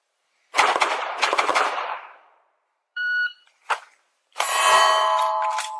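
A burst of gunshots from other shooters about a second in. A little after three seconds a shot-timer beeps, and then a Sig Sauer P320 Compact 9mm pistol fires rapid shots at a steel target, the steel ringing after each hit.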